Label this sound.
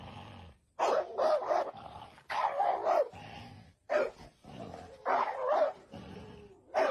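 dog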